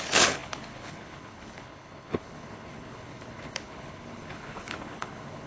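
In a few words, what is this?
paper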